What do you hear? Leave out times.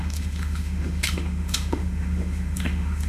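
Close-miked eating sounds: a man chewing and biting braised chicken legs held in his hands, with frequent sharp wet clicks and smacks of lips and fingers. A steady low hum runs underneath.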